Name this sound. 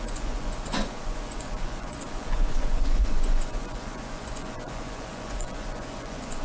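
computer mouse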